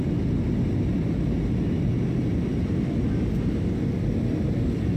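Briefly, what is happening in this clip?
Steady low roar of an Airbus A320's engines and rushing air, heard inside the passenger cabin during descent.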